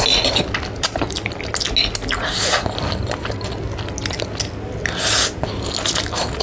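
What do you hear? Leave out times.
Close-miked eating of spicy Korean instant noodles from a fork: chewing and noodles being slurped in now and then, with the fork clinking and scraping on the plate.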